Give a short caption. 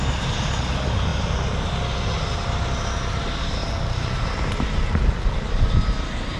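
Light helicopter on the ground with its turbine engine running and main rotor turning: a steady thin turbine whine over rotor noise.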